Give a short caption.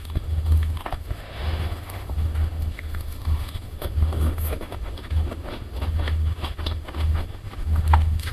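Close-miked chewing and crunching of food eaten by hand, including raw leafy greens, with many small wet mouth clicks.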